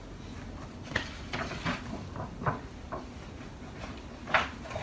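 Pages of a large paper picture book being handled and turned: a few soft rustles and flaps, the loudest about four and a half seconds in.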